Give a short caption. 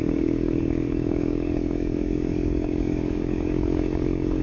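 Suzuki GSX-R125's single-cylinder four-stroke engine running through a WR'S aftermarket muffler while the bike climbs a mountain road.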